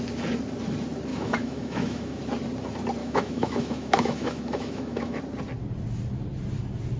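Scattered small clicks and scratchy ticks of close handling over a steady low electrical hum; near six seconds in the hum shifts to a lower one.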